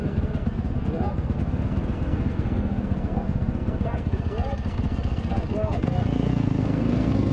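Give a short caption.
Dirt bike engines running at idle.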